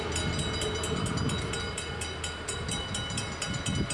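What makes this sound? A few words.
level crossing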